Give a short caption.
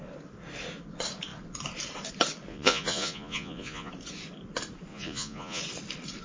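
Metal spoons clinking and scraping against stainless-steel plates during a meal, in frequent, irregular clicks.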